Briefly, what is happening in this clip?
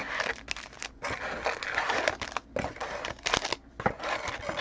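Trading-card packaging being handled and opened: crinkling and tearing of pack wrappers and cardboard, with frequent sharp crackles and scrapes.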